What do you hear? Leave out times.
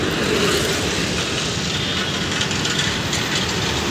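Busy road traffic: motorcycles, auto-rickshaws and cars running past in a steady wash of engine and tyre noise, with short vehicle horns sounding a few times.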